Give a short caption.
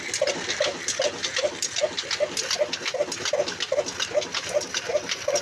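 Stationary diesel engine running steadily, beating in an even rhythm. It drives a spinning line shaft, flat belt and pulleys that turn a grain-cleaning machine, adding a continuous whir and clatter.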